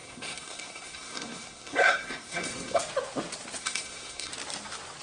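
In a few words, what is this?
puppy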